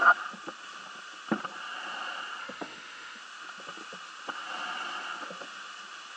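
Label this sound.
diving gear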